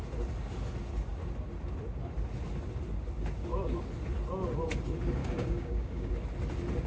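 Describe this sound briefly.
Steady low rumble of a Volvo B9TL Wright Eclipse Gemini double-decker bus on the move, heard inside the upper deck, with faint voices murmuring in the background.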